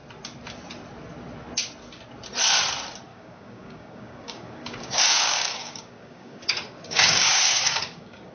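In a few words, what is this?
ratchet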